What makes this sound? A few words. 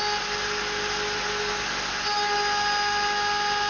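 CNC router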